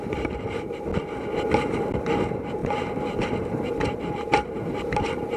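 Horse cantering across grass, heard through a helmet camera: wind rushing over the microphone, with a regular thud of the stride about every half second.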